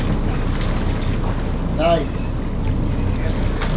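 Twin diesel engines of a 55 Viking sport-fishing boat running with water rushing and splashing at the stern. A short shout comes about two seconds in.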